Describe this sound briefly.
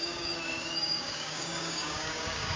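Quadcopter's four electric motors and propellers whining as it hovers, the pitch drifting up and down as the flight controller works the throttle.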